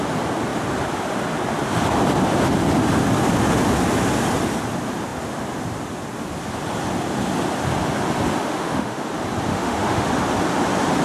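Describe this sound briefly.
Ocean surf breaking on rocks and washing up a sand beach: a continuous rushing wash that swells and ebbs as each wave comes in, several times over.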